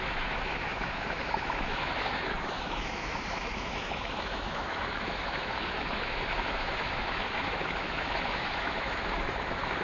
源城里, Yuli Township - In the farmland
In the farmland, Traffic Sound, Farmland irrigation waterways, The sound of water, Train traveling through